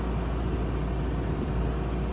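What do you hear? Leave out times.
A motor tour boat's engines running at speed, with the rush of its wake and wind buffeting the microphone.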